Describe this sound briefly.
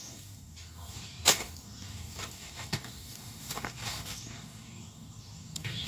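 Long-handled hoe scraping and scratching through dry, loose soil in irregular strokes, with a few sharper scrapes.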